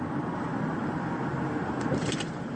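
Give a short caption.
Steady road and wind noise inside the cabin of a car driving in strong wind.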